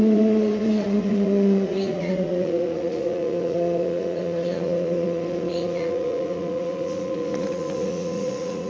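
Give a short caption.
Electric train's traction inverter and motors whining as it pulls out of a station, heard from the cab.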